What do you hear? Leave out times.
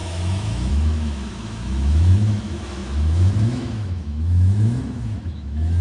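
Holden Statesman's 3.8-litre V6 idling steadily, heard from inside the cabin.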